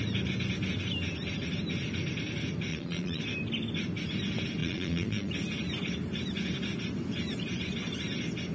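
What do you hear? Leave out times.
Outdoor ambience with bird chirps, a continuous high-pitched thin whine and a low rustling haze.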